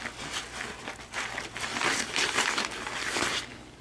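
Packaging crinkling and rustling in irregular crackles as items are handled and pulled from a bag, dying down a little before the end.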